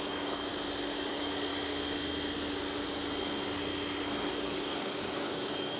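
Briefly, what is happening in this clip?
Electric pressure washer running, its pump motor humming steadily under the hiss of water jetting from a short wand with a 25-degree tip onto a car's tire, wheel and wheel well.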